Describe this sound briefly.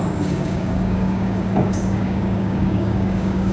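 Scania K230UB bus's five-cylinder diesel engine running steadily as the bus drives along, heard from inside the passenger cabin.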